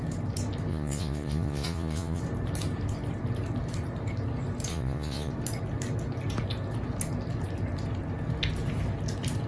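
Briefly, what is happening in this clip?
Several kittens eating wet cat food together from plates, a continuous scatter of small, wet clicking and smacking sounds of chewing and lapping, over a steady low hum.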